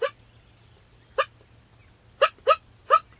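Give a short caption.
Turkey yelps.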